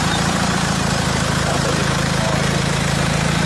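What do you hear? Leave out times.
Nissan Patrol GR's engine running steadily at low revs as the lifted 4x4 crawls through a deep rut.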